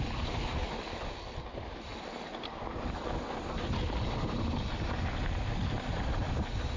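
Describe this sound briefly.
Mountain bike rolling fast down a rough dirt trail.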